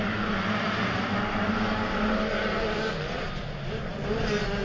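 Motocross bike engines running hard on the track, revving up and down as the riders work the throttle.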